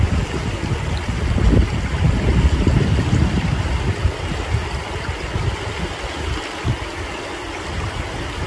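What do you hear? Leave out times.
Shallow river water running over stones, with gusts of wind buffeting the microphone in uneven low rumbles.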